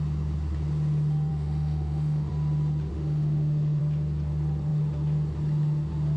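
Engines of an Egg Harbor sportfishing boat running steadily underway: a steady, deep drone.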